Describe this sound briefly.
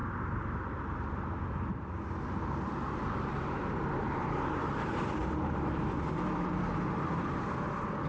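Steady road noise inside a moving car: a low rumble of tyres and engine with a rush of wind.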